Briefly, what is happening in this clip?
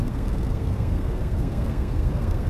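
Steady low rumbling background noise.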